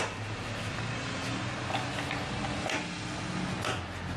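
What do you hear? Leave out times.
Plastic roof-rack crossbar end cap being pressed down over the bar's foot, giving a series of sharp clicks as its clips snap into place.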